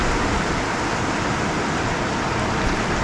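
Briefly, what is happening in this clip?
Steady rush of flowing water in a mountain trout stream.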